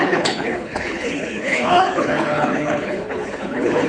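Speech only: several voices talking at once.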